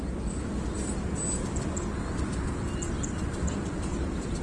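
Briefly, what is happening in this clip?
Steady outdoor background noise, mostly a low rumble like wind on the microphone.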